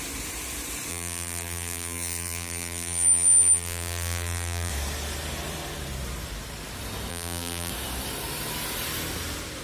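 Rain falling on a wet street while a motor vehicle drives past on the wet road. Its low rumble swells from about three and a half seconds in and fades near the end, just after a few sharp, loud knocks.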